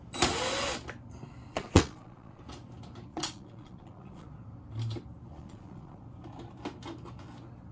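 A cordless drill runs briefly, about half a second in, backing out a screw, followed by a sharp knock a second later and lighter clicks and rustling as wires and crimp connectors are worked into a terminal block on a metal panel. A low steady hum runs underneath.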